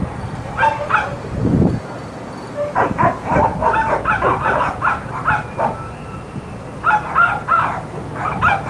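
Dogs barking and yipping in repeated short volleys, with a low thump about one and a half seconds in.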